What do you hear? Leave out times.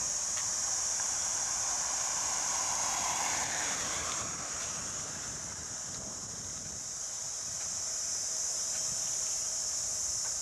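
A steady, high-pitched drone of insects.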